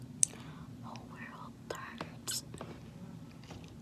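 A girl's soft whispering, with a sharp click about half a second in and a few softer clicks near the middle, over a low steady hum.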